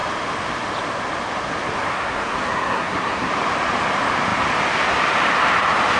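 Distant LDE GM diesel-electric locomotive approaching with a passenger train: a steady, even noise that slowly grows louder and is loudest near the end.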